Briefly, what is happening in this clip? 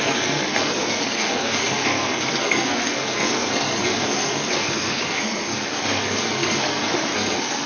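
Automatic cake-disk turntable and flow-wrap packing line running at about 180 packs a minute: a steady, dense mechanical clatter of many small rapid clicks.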